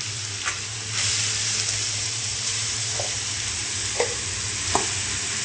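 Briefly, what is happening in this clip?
Grated carrot sizzling in hot ghee in a metal kadhai, with sharp clinks of a metal slotted spoon stirring against the pan.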